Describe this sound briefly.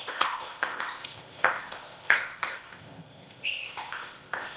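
Table tennis rallies: the ball clicking back and forth off the rackets and the table in quick series, with short pauses between points.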